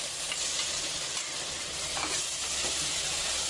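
Ground spice-and-garlic paste sizzling steadily as it hits hot mustard oil and fried onions in an aluminium pressure cooker, stirred with a wooden spatula; a light scrape a little after two seconds in.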